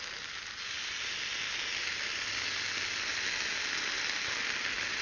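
Stir-fried vegetables sizzling in a small frying pan over campfire embers. The sizzle grows louder about a second in, as stir-fry sauce is poured into the hot pan, then holds steady.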